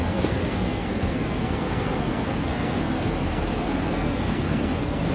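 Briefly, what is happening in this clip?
Steady whirring of a greenhouse air-circulation fan with a faint hum, heavy in the low end.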